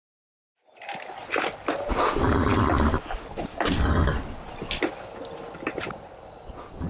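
After a second of silence, a horse making loud, noisy calls in bursts: a long one about one and a half seconds in, a shorter one about three and a half seconds in, and a weaker one near the end.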